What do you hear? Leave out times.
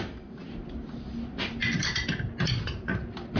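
Irregular metal clicks and knocks of hands working on metal parts, a bolt being fitted through the pivot of a homemade grass chopper.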